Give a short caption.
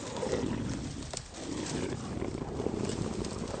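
Rapid crunching of dry leaf litter under running feet, with a low, rough growl rising and falling beneath it.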